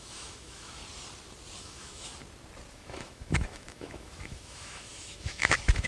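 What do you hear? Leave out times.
A cloth rag wiping grout cleaner off ceramic tile grout lines, in soft rubbing strokes.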